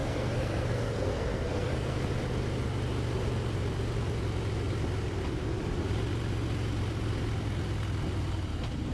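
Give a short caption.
Harley-Davidson Cross Bones' air-cooled Twin Cam V-twin running under way, with wind rush. It cruises steadily.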